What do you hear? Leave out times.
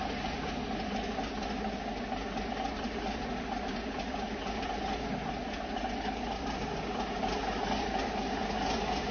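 Large turbocharged diesel engine running steadily on a test stand during a run-up test. Its even running note holds with no change in speed.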